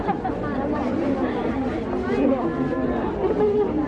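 People talking, with voices overlapping in chatter.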